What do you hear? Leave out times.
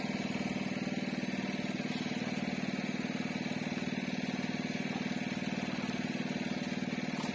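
Engine on a fishing boat running steadily at one unchanging speed, a constant low drone.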